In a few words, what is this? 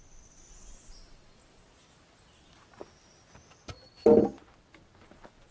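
log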